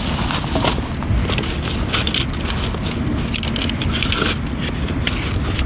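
The folded aluminium pole frame of a Trekology Yizo Go camping chair clinking and clicking as it is pulled out of its fabric stuff sack, with the sack rustling. Wind rumbles on the microphone throughout.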